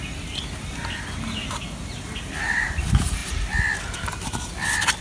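A bird in the background calling in short, evenly pitched notes, several of them about a second apart in the second half. A soft low thump comes a little after two and a half seconds in, from hands handling a paper cup.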